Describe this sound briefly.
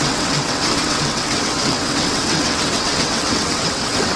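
Horizontal stationary steam engine belt-driving a sawmill, running steadily with a continuous steam hiss and an even, rapid mechanical clatter from its moving rods and valve gear.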